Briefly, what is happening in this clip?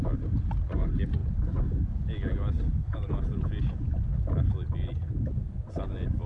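Wind buffeting the microphone, a loud low rumble, with scattered small knocks from handling in the kayak.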